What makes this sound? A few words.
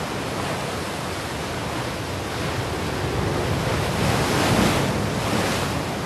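water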